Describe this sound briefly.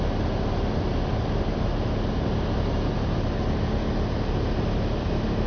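Cessna 182's piston engine and propeller droning steadily in flight, heard from inside the cabin.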